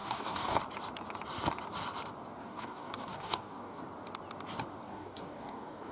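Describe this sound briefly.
Scattered clicks, knocks and rustles of close handling around a hollow tree trunk.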